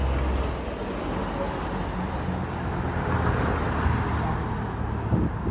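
Road traffic noise: cars running along a multi-lane city road, a steady rush of tyres and engines with a low rumble.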